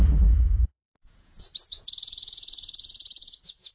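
A deep rumbling thud that cuts off after about a second, then a small songbird chirping: a few quick sweeping notes followed by a fast, even trill, repeated once and fading.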